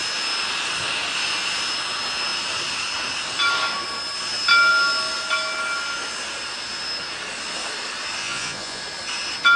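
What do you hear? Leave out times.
Steam whistle of a Shay geared locomotive sounding a chord of several tones in short blasts.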